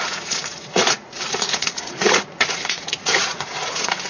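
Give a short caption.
Snow butter slime being kneaded, squeezed and stretched by hand, giving off a stream of irregular crackles and small pops.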